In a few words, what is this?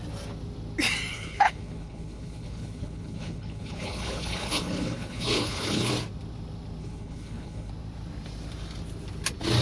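water spray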